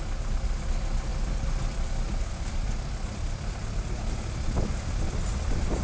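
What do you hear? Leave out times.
Vehicle engine running steadily while driving, heard from inside the cab.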